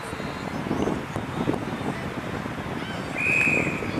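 Outdoor ambience of faint distant voices, then a single short blast of an umpire's whistle about three and a half seconds in.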